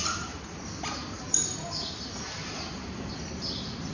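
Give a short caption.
Baby macaque making repeated short, high-pitched squeaks and coo-like calls while being fed.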